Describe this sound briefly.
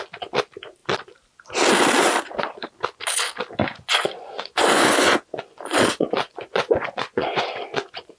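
A person eating ramen noodles: quick wet chewing and slurping clicks.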